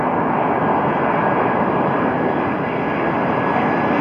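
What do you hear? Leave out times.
Airbus A340-300 airliner on final approach.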